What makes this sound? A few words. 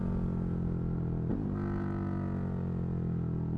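motorcycle engine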